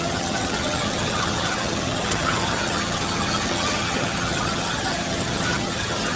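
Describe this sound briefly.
A steady low electrical hum with faint, indistinct voices beneath it; no loud sounds.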